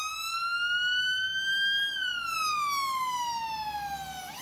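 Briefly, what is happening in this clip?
Road traffic passing.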